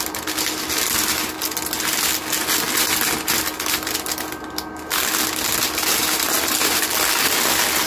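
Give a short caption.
Plastic packaging crinkling continuously as it is handled and stuffed back into a bag.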